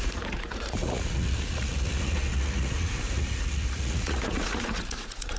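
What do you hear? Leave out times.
Santa Cruz Hightower 27.5+ mountain bike ridden fast over a rough dirt trail.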